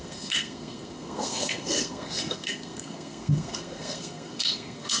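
Mouth sounds of people eating soft steamed pork dumplings (momos): scattered wet chewing and lip-smacking clicks, with one brief low thump about three seconds in.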